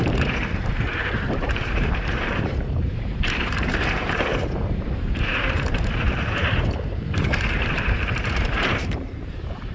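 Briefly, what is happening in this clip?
Mountain bike tyres rolling fast over a dirt trail.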